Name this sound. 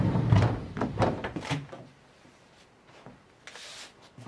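broom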